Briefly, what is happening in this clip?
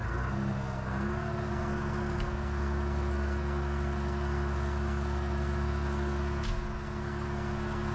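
Tractor diesel engine running.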